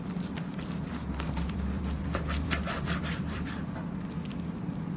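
A knife sawing through a netted pork roast and tapping on the cutting board, a run of quick scrapes and clicks that mostly die away after about three seconds, over a low steady hum.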